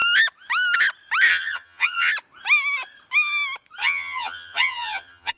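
German Shepherd whining in a steady run of high-pitched yelps, nearly two a second, each one rising, holding, then sliding down. The yelps stop abruptly near the end with a click, leaving faint room noise.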